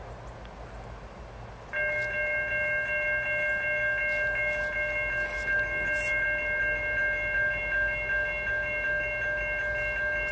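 Railroad crossing bell starting to ring about two seconds in and ringing steadily on, a bright bell-like chord of several high tones: the crossing has activated for an approaching train.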